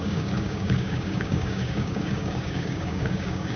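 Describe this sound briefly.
A bathtub faucet running steadily, its stream pouring through a wire-mesh strainer and splashing into a tub filling with bubble-bath foam.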